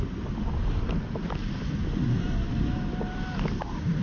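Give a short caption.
Rushing whitewater of a river rapid around an inflatable raft, a steady low rumble with wind buffeting the camera's microphone.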